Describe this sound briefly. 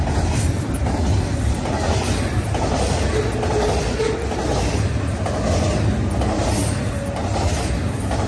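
Double-stack intermodal freight train passing close at speed. The steel wheels of the well cars give a steady, loud rumble, with a regular clicking over the rail joints.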